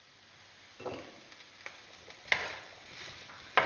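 Wooden spatula stirring and scraping diced apples and raisins in a frying pan, three sharp strokes about a second and a half apart, over a faint sizzle of the fruit cooking in melted butter.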